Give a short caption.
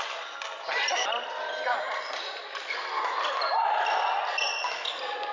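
Badminton play on a wooden sports-hall court.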